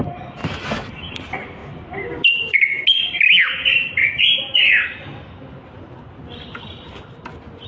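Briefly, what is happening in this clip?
Bulbul singing in three bursts of quick, loud whistled phrases.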